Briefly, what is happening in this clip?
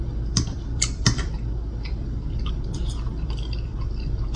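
Eating close to the microphone: chewing, with a few sharp clicks of a metal fork against a plate.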